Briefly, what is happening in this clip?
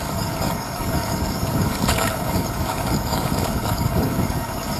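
Wind buffeting a handlebar-mounted GoPro Hero 2 in its housing, mixed with tyre and road rumble from a bicycle rolling over asphalt: a heavy, fluttering low rumble, with a few sharp clicks and rattles from bumps in the road.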